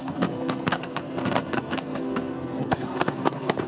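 Fireworks going off in quick succession: a rapid string of sharp bangs and crackles from aerial shells and fountains, over a steady droning tone.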